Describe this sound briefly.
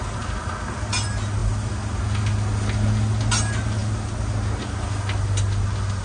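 Onions, zucchini and mushrooms sizzling steadily on a hot Blackstone flat-top griddle. A metal spatula and fork click and scrape against the steel surface now and then.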